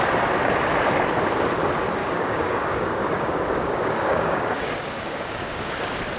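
Sea waves breaking and washing over rocks: a steady rush of surf that eases a little about four and a half seconds in.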